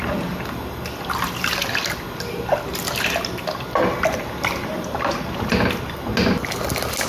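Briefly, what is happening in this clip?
Milk being stirred in a pan: liquid swishing with scattered light clicks of the utensil against the pan.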